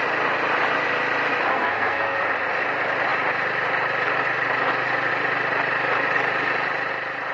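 TVS Apache RTR 200 4V's single-cylinder engine running steadily while the motorcycle is ridden over a dirt road, mixed with a steady rush of wind and tyre noise. It eases off slightly near the end.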